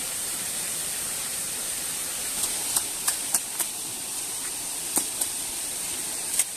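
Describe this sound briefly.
Steady rush of shallow water flowing over a concrete weir.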